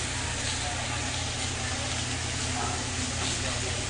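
Steady low hum of a hibachi griddle's exhaust hood fan, with faint room chatter.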